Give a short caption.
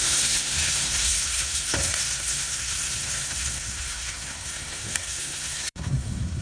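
Chopped spring onions sizzling as they hit hot oil in a steel wok: a loud hiss that starts suddenly as they go in and eases off gradually.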